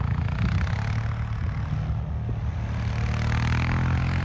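Quad (ATV) engine running under throttle as the quad drives tight circles in the snow, its note rising and falling a little.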